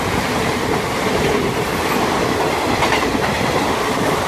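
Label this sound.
train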